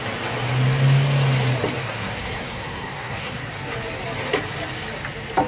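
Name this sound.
stir-frying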